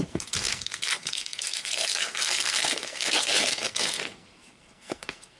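Hockey card pack wrapper being torn open and crinkled: a run of crackling, rustling tears for about four seconds, then a couple of light clicks.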